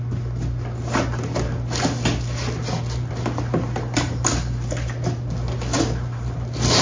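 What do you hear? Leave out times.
Plastic drawer boxes of a rolling hauler bag handled and slid into their fabric-lined slots: a string of light plastic knocks and taps.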